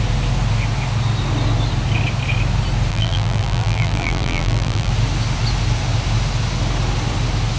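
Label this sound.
engine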